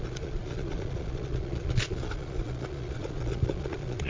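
Fountain pen with a medium Jowo steel nib writing quickly on notebook paper: faint scratching of the nib on paper with a few light ticks, over a low steady hum.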